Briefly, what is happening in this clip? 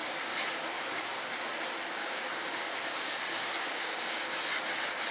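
Quick back-and-forth strokes of 220-grit sandpaper on a large hand sanding block, rubbing across a filler-coated model aircraft wing to block it flat.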